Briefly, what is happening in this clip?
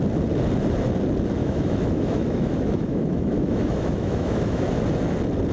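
Loud, steady rush of air from wingsuit flight, buffeting the body-mounted camera's microphone.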